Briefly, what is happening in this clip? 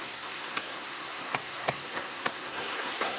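A broad-bladed knife chopping into a green bamboo pole: a run of sharp, irregular chops, over the steady rush of a stream.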